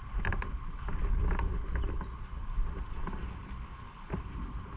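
Wind rumbling on the microphone by calm seawater, with a few short high clicks or chirps.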